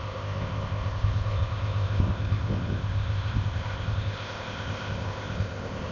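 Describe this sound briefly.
Komatsu D31 crawler bulldozer's diesel engine running steadily with a low hum as it pushes dirt.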